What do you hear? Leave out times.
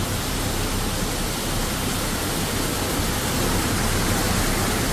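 Ferry engine running with a steady low drone under the rush of its churning wake water.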